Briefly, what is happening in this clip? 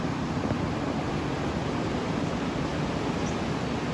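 Fast-flowing mountain river rushing over rocks and shallow rapids, a steady, even sound of water throughout.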